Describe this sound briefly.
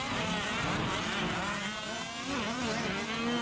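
Several 5th-scale gas RC trucks' small two-stroke engines racing, many at once, each revving up and falling back in overlapping rising and falling pitches.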